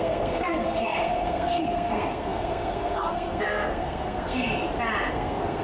Zuoying - Broadcast Message
Kaohsiung Mass Rapid Transit, from Ecological District Station to Houyi Station, Sony ECM-MS907, Sony Hi-MD MZ-RH1
高雄市 (Kaohsiung City), 中華民國, 29 March 2012